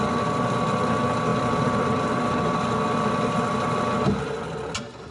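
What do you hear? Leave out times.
Metal lathe running steadily, its motor and gearing giving a constant whine.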